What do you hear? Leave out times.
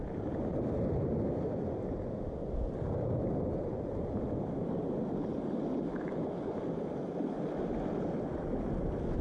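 Wind buffeting the microphone, with small waves washing onto a sandy beach underneath.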